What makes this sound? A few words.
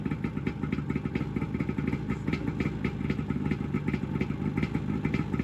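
jet ski engine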